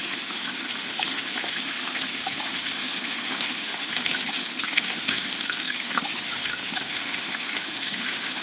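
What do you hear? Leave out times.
Small woodland brook trickling and splashing over a little drop between tree roots: a steady babble of running water.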